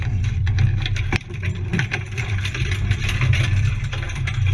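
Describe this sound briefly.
Land Rover engine running with a steady low drone under constant rattling and clattering from the vehicle as it drives over rough ground.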